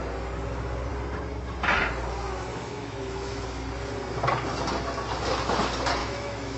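A Huina RC excavator's electric motors whine steadily as the arm swings round, with a sharp clatter about one and a half seconds in. From about four and a half seconds in, a bucketful of soil rattles down into the plastic bed of a toy dump truck for just over a second.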